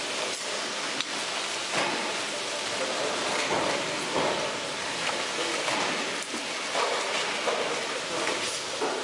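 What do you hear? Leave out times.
Water running and spraying steadily onto a wet stainless steel work table, with irregular wet scrapes, slaps and knocks as large squid mantles are scrubbed by gloved hands.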